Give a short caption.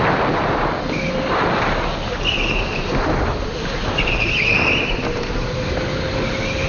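Electric go-kart driven hard around a tight track, heard from onboard: a steady rushing noise under a motor whine that rises and falls in pitch with speed, and short tire squeals that come again and again through the corners.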